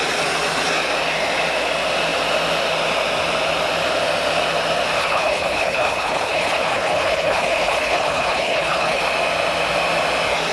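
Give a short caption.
Electric heat gun blowing hot air steadily, warming a vinyl badge overlay so it conforms. The rush swells and eases slightly now and then.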